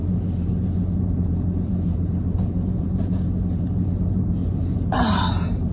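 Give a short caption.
Steady low hum inside a vehicle's cab.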